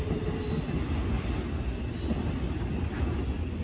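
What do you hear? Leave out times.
CSX intermodal freight train's container and trailer cars rolling past, a steady rumble of wheels on rail.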